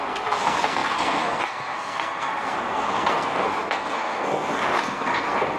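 Hockey skate blades scraping and carving across the rink ice, a steady rasping hiss, with a few light sharp clicks of sticks and puck.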